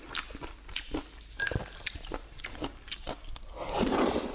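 Close-miked mouth sounds of eating wide flat noodles in meat sauce: wet chewing with many small clicks, then a loud slurp of a mouthful of noodles about four seconds in.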